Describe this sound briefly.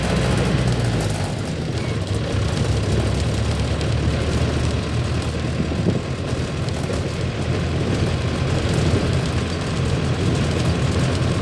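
Mercedes-Benz LO 814 bus's diesel engine running as the bus moves off slowly over a cobblestone street, heard from the driver's seat.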